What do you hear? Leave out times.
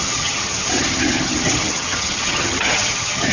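Steady hiss of water spraying from a hose while pigs are washed.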